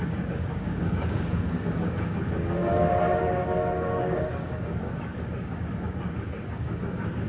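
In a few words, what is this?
train whistle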